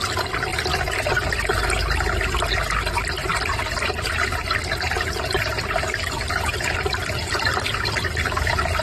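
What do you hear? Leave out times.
Shallow, slow-moving creek trickling over stones and around boulders: a steady, gentle water sound.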